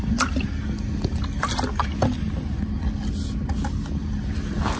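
Water splashing from a plastic water bottle onto a rough stone, with the bottle crinkling in the hand: a handful of scattered short clicks and crackles over a low steady rumble.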